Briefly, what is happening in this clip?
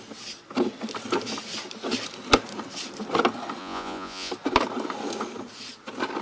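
Sewer inspection camera's push cable being fed down a drain pipe: irregular clicks, knocks and scraping as the cable moves and the camera head travels along the line.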